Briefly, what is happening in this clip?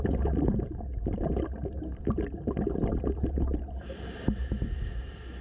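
Scuba diver breathing through a regulator underwater: a continuous low bubbling rumble of exhaled air, broken by a few short hisses of inhaled air through the regulator.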